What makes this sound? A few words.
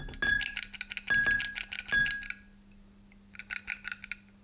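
gas torch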